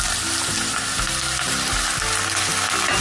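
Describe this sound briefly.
Cabbage, onion and carrot sizzling in a frying pan with chilli seasoning sauce while a wooden spatula stirs them, with occasional scrapes and taps of the spatula on the pan.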